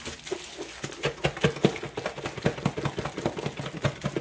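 A lidded plastic container shaken hard by hand, the wet chicken nugget mixture inside knocking and thudding against its walls in quick, irregular strokes.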